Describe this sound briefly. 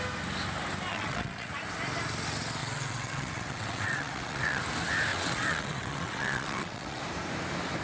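Steady roadside traffic noise of vehicles passing on a road.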